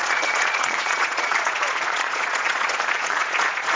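Audience applauding: a dense, steady clapping that keeps an even level throughout.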